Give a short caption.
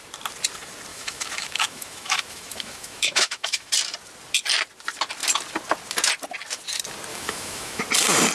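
Scattered sharp metallic clicks and clinks of tools and parts being handled while the ignition cover and rotor come off a Puch Maxi moped engine, with three louder sharp knocks spread through.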